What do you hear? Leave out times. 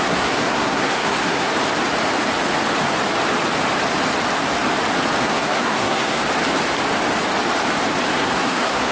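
Heavy rain pouring down onto a wet road, a steady, even hiss that does not let up.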